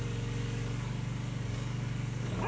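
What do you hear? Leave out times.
Mini excavator's engine running steadily while the new hydraulic thumb is worked, its pitch dipping briefly several times under the hydraulic load.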